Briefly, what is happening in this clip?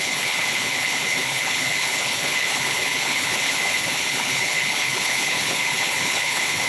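Vertical band sawmill running and cutting lengthwise through a large log: a loud, steady hissing whine with a high ringing tone.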